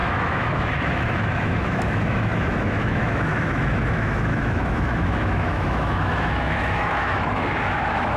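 Motorboat running steadily under way: a constant low engine drone with a dense rushing noise over it.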